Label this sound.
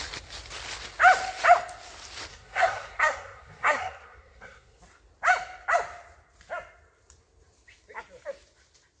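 dog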